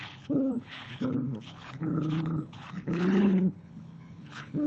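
Yorkshire terrier growling at a dog brush: a string of short growls, with a pause of about a second near the end.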